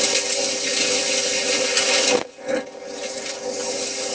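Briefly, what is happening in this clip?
Dust collector running, pulling air and wood chips through a Thien-baffle chip separator: faint, steady rushing air over a low motor hum.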